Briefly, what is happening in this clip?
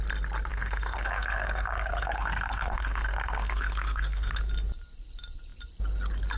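Liquid poured into a glass over ice cubes, with a fine crackle throughout.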